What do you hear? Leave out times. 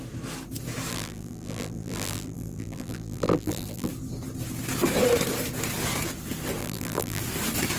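Live mealworms (ulat hongkong) being poured from a plastic scoop into a plastic bucket and gathered by hand across a wooden tray.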